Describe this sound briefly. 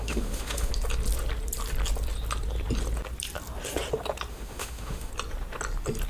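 Close-miked chewing and mouth sounds of a person eating rice and chickpea curry by hand, with many small wet clicks.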